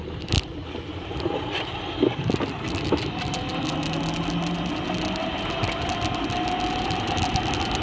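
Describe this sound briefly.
Super Turbo 800 Elite electric scooter riding along asphalt: its electric motor whines, the pitch slowly rising and falling with speed, over steady tyre and road rumble. Frequent short knocks and rattles come through from the scooter's frame and the hand-held phone.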